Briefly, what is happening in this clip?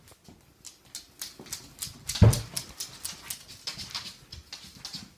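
Miniature dachshund puppies' claws clicking on a laminate wood floor as they scamper about playing.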